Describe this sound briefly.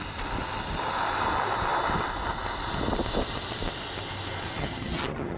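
TIG welding arc hissing steadily as a stainless steel vent pipe is welded into a hole in the boat's steel plating, under wind rumbling on the microphone.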